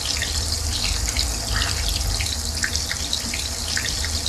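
Mutton kofta balls deep-frying in medium-hot oil in a wok: a steady sizzle full of small crackles and pops.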